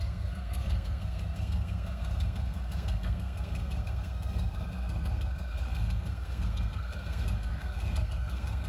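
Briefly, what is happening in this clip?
Ford Bronco's engine running steadily at low revs.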